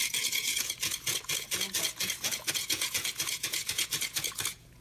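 Hand whisk beating an egg, sugar and yogurt batter in a bowl, clicking rapidly against the bowl's sides at about nine or ten strokes a second; the whisking stops abruptly shortly before the end.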